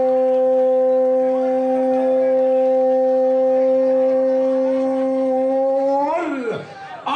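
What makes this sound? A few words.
man shouting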